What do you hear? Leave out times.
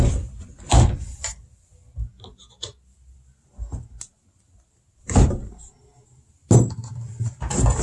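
Clinks, knocks and clatter of a cordless chainsaw's bar, chain and plastic side cover being handled and fitted onto the saw on a wooden workbench.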